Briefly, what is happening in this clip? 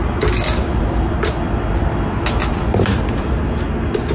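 Scattered small clicks and taps of metal on metal and plastic as a screwdriver works at a laptop-size hard drive's sheet-metal mounting bracket and the bracket is lifted out of the computer's chassis.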